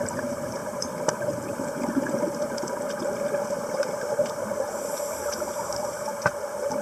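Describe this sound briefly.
Underwater sound of a scuba diver breathing through a regulator.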